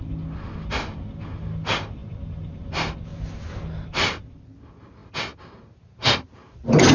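A man breathing hard in short, sharp breaths about once a second. About six and a half seconds in comes a loud sudden hit, followed by a steady ringing hum.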